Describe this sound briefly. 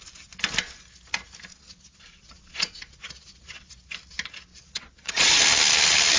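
Scattered clicks and knocks of hand tools and parts while the AC compressor drive belt is fitted.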